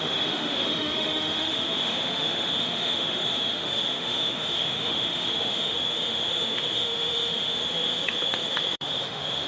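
Crickets chirring in a steady, even night chorus, one high unbroken trill, with a few faint clicks near the end.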